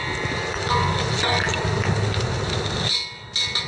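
A few light metallic clinks, some with a short ring, from a steel wrench knocking against the brass fittings of a propane bottle valve as a pigtail hose is unscrewed.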